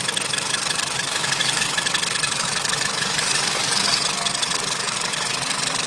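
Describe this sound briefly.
Nissan YD22DDTi 2.2-litre four-cylinder turbodiesel idling steadily, running with the bonnet open.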